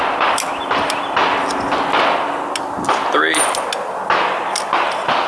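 Irregular metallic clicks and knocks from an M1895 Nagant revolver being unloaded: the cylinder is turned and the ejector rod pushes the spent cases out one at a time.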